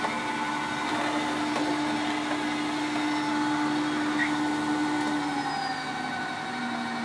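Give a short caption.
Eufy Clean X9 Pro robot vacuum cleaner running.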